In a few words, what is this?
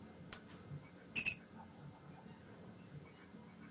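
relay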